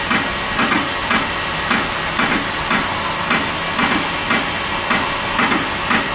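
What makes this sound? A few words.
floppy disk drive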